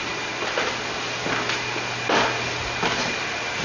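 Footsteps climbing wooden stairs: soft steps about every three-quarters of a second, with one much louder knock about halfway through.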